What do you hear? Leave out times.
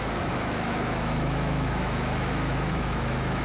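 Gasoline-engined walk-behind diamond floor grinder running steadily and loudly, its small engine droning while the spinning diamond heads grind epoxy off a concrete floor.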